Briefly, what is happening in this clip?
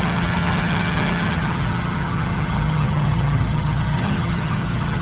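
Suzuki V-Strom 650's V-twin engine running under way on a gravel road, its revs rising and dropping several times as the rider accelerates and shifts gear, with steady wind and tyre hiss.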